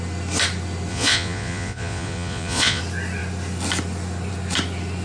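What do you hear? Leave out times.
Chef's knife slicing fresh ginger on a cutting board.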